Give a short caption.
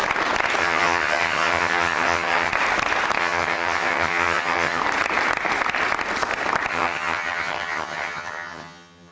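Audience applauding.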